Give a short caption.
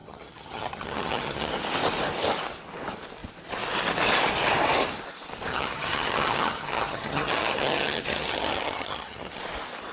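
Skis hissing and scraping over packed snow through a series of turns.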